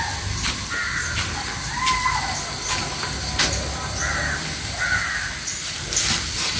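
Crows cawing repeatedly, a short call every second or so, with a few sharp clicks, the loudest about three and a half seconds in.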